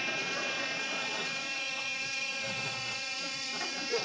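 Groan tubes sounding together as a steady, buzzy chord of several held tones; a lower tone stops near the end.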